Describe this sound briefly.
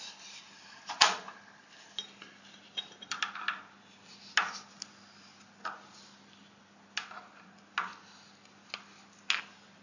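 Irregular metallic clinks and knocks from machine tooling being handled: an ER40 collet block holding a brass blank being set in a steel mill vise, and its clamping nut worked with a C-spanner. A faint steady low hum runs underneath.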